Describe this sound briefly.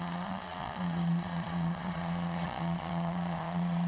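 Diesel pickup truck engine under full load pulling a sled.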